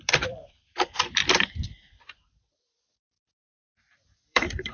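Sharp metallic clicks and clinks of a scoped rifle and loose cartridges being handled at a shooting bench, in quick clusters during the first two seconds, then a pause, then another short burst of clinks near the end.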